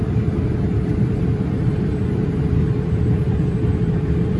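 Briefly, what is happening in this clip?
Airliner cabin noise in flight: a steady, loud rush of engine and airflow noise.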